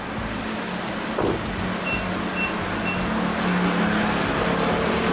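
A motor vehicle running with a steady low hum. A short knock comes about one and a half seconds in, and three short high beeps sound about half a second apart near the middle.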